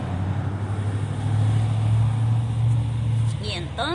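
A road vehicle going by, its low engine hum swelling about a second in and fading near the end, over a steady rush of traffic noise.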